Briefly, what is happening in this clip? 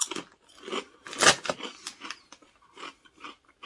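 A person biting into and chewing a crisp potato chip: a run of irregular crunches.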